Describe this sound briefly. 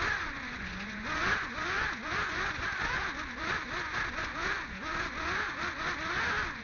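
Small nitro glow engine of a 1/8-scale Team Associated RC8B buggy, heard close up from on board, revving hard and falling back to a low idle again and again as it is driven around the track.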